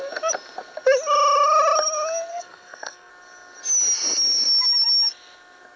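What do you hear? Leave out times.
A team of harnessed husky-type sled dogs howling and whining.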